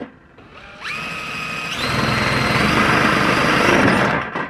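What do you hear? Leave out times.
Cordless DeWalt drill driving a titanium-coated HSS step drill bit through thin sheet metal.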